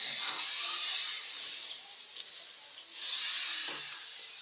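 Freshly added sliced onions sizzling in hot oil in an aluminium pot; the sizzle swells twice, with a couple of light knocks.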